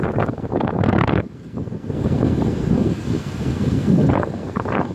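Wind buffeting the microphone in loud, uneven gusts, easing briefly about one and a half seconds in and surging again before dropping off at the end.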